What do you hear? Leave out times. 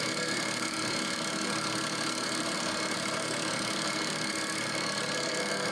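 Mill drill spindle running steadily with its cutter taking a facing cut across the top of a raw casting.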